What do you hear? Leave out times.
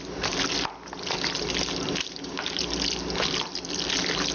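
A spoon stirring and folding sauce-coated elbow macaroni and ground beef in a large bowl: wet squishing with irregular scrapes and knocks against the bowl, over a steady low hum.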